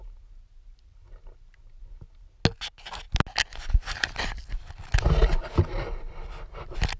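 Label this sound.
water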